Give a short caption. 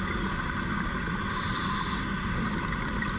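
Underwater rush of water and bubbles from a diver's breathing gear.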